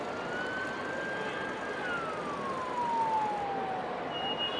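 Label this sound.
siren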